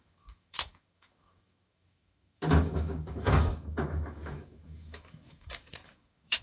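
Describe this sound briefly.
Dry sticks being broken and pushed into a sheet-metal wood stove.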